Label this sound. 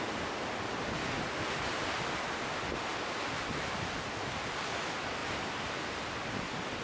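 ocean waves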